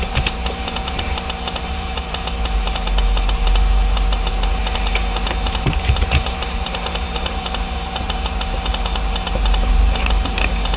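Computer keyboard keys clicked a few times in short, sparse clusters, over a faint steady electrical hum.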